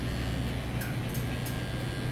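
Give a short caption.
A dog whining in short, high yips.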